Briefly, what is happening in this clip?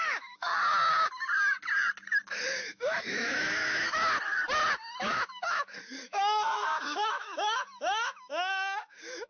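People's voices laughing and shrieking, with no clear words.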